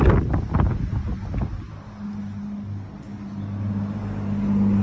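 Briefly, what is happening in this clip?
Wind buffeting a phone's microphone, with road traffic passing.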